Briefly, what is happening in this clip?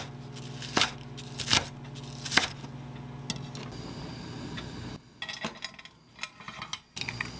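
Kitchen knife chopping the green part of a Korean leek on a wooden cutting board.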